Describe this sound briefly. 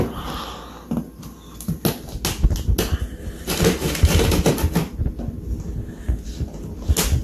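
A knife cutting through the plastic wrap and tape on a large cardboard box, with irregular clicks, scrapes and crinkling as the box and wrap are handled.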